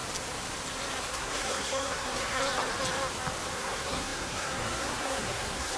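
Honey bees buzzing steadily over an open hive, an even hum.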